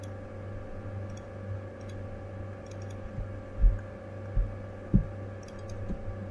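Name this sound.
computer mouse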